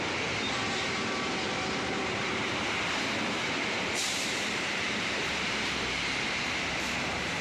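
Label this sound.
diesel railcar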